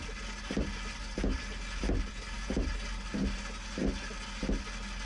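Hand-pumped vacuum oil extractor being stroked to suck warm engine oil up out of a marine diesel's dipstick tube: a regular pumping stroke about every two-thirds of a second, nine in all, over a steady low hum.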